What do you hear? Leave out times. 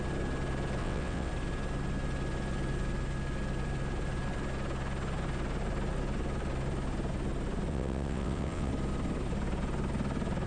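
Airbus H125 (AS350 B3) helicopter running steadily, heard from inside the cockpit: a deep rotor and engine hum with a steady high turbine whine over it.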